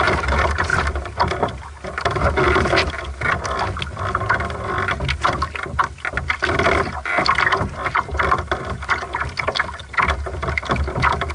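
Water lapping and slapping against the hull of a small sailing dinghy moving slowly, heard close up from a camera fixed to the hull: a busy run of short splashes and knocks over a low rumble.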